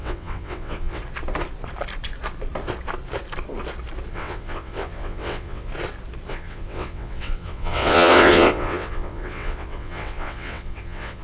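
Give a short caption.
Biting into and chewing crisp, juicy watermelon close to the microphone.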